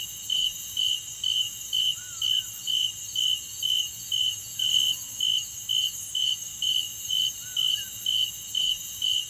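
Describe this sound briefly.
Night insect chorus.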